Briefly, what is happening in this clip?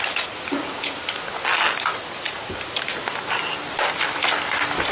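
Light clicks and knocks of handling.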